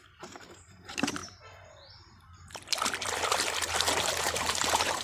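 Hand sloshing and scrubbing a plastic toy in a tub of muddy water: a click and a few small knocks, then steady splashing from about three seconds in.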